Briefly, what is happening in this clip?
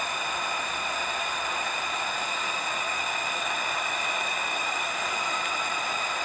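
Steady hiss from a miniature steam boiler and engine running while still warming up, even in level with no audible beat.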